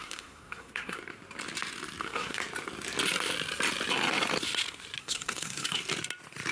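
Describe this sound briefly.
Skates on natural ice.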